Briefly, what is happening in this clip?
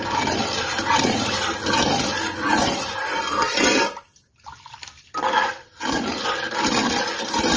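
Steel ladle stirring sugar into milk in a steel cooking pot: the liquid swishes and the metal ladle works against the pot.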